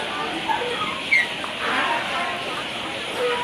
西貢海旁遊樂場 - 遊樂場百鳥鳴
傍晚時份，遊樂場好不熱鬧。
小孩結伴玩耍； 八哥樹上歌唱。
Sai Kung, Hong Kong, 16 September